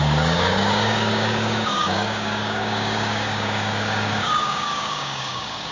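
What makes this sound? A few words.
truck engine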